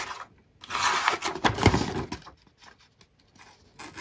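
Paper being sliced by two thin pocket-knife blades at once, a dry papery hiss in three strokes: a short one, a longer one of over a second, and a brief one near the end.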